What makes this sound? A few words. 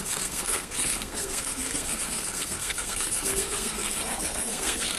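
pencil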